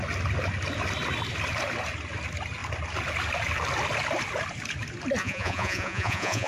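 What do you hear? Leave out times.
Shallow water sloshing, splashing and trickling as a bamboo-framed push net is pushed through the water and lifted, water running off the mesh.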